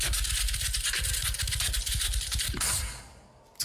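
Live beatboxing through a PA system: rapid clicks and snares over heavy bass, which fades out about three seconds in as the round's time runs out.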